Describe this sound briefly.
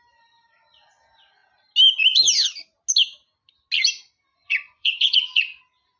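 Chestnut-capped thrush (anis kembang) singing.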